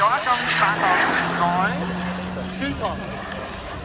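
People talking close by over a car engine droning at a steady pitch in the distance; the engine note steps down once right at the start.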